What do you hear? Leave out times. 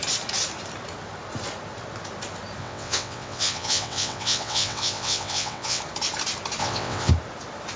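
A small fine-mist spray bottle spritzing water onto powdered pigment to activate it.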